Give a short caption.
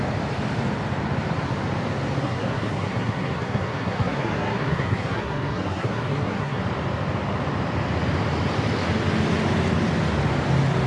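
City street traffic heard from a scooter: a steady noise of cars and motor scooters on wet roads.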